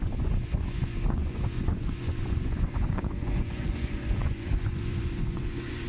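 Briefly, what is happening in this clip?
Wind buffeting the microphone, with the steady drone of a motor underneath.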